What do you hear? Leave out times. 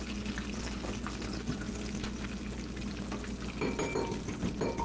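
Egg-and-breadcrumb-coated eggplant slices frying in a skillet of hot oil: a steady crackling sizzle.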